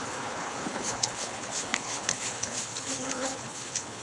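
Italian honey bees buzzing in flight around a top-bar hive opened for inspection. Under the steady hum, about a dozen short sharp ticks come between about one and four seconds in.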